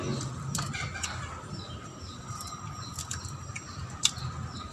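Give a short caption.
Chickens clucking in the background, over a steady faint high tone, with a few small clicks.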